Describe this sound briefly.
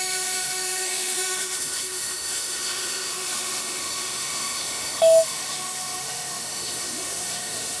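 Parrot Bebop quadcopter's propellers giving a steady whine in flight, its pitch wavering slightly.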